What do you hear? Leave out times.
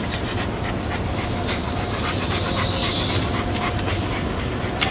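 A black dog panting close by in the heat.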